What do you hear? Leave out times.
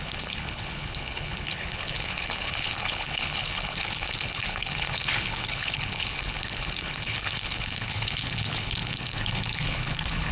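Masala-coated fish pieces shallow-frying in hot oil in a pan: a steady sizzle with frequent crackles and pops of spitting oil.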